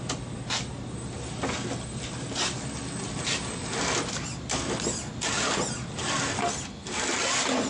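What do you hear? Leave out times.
Traxxas TRX-4 RC crawler climbing over loose wooden slats and blocks.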